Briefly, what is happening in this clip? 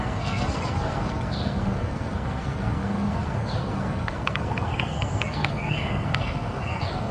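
A flock of small songbirds chirping, with many short, sharp chirps coming in quick clusters throughout, over a steady low background rumble.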